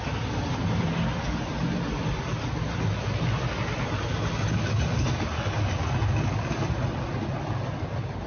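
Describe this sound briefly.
Vintage OO gauge model trains running on Tri-ang Super 4 track: a steady hum of small electric motors and the running of wheels over the rails.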